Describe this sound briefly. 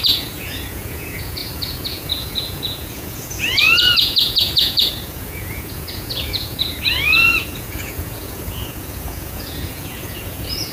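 Birds calling.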